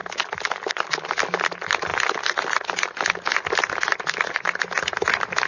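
Applause from a small audience: many separate hand claps, several a second, irregular.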